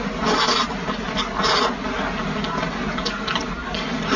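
Close-miked wet slurping and chewing of potato flour noodles coated in chili sauce, in two longer slurps about half a second and one and a half seconds in, with scattered short smacking clicks.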